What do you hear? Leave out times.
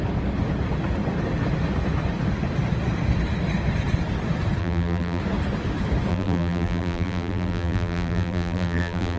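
Freight train cars rolling past, their steel wheels running on the rails with a steady, low-weighted noise that holds level throughout.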